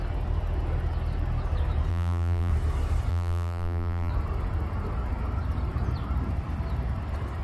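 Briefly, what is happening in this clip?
Outdoor background noise.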